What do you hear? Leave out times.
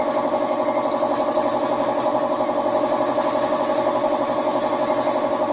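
Air compressor running steadily to feed a paint spray gun: an even mechanical hum with a steady hiss above it.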